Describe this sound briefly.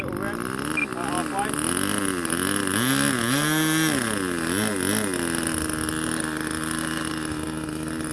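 Small nitro glow engine of an RC model plane being started. Scattered clicks and knocks come first.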